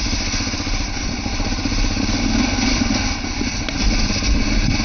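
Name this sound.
motorcycle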